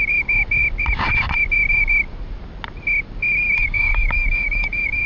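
A high, steady whistle-like tone in short pulses, about four a second, that breaks off for about a second midway and then carries on.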